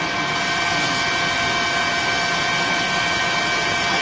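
News helicopter's turbine engine and rotors running steadily on a live aerial camera feed: an even rushing noise with a few steady whining tones.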